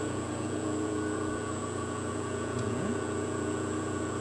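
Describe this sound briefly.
Three-phase motors run by a variable frequency drive under load: a steady electrical hum with a thin, high, even whine from the drive.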